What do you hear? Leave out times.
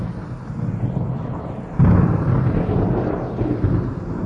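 Heavy thunder rumbling over steady rain.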